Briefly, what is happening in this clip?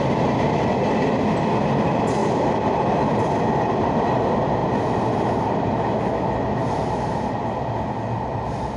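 Locomotive-hauled freight train of flatcars passing through a station without stopping.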